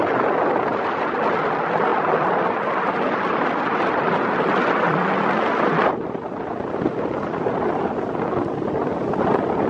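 Wind buffeting the microphone, a steady rushing noise whose upper part drops away suddenly about six seconds in.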